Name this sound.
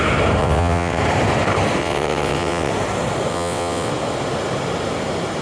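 waterfall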